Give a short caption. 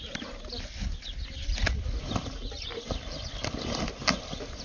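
Rubble and stone chips tipped from a sack, clattering onto a stone wall, with several sharp knocks of rock on rock.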